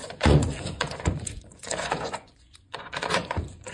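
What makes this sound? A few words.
vending machine door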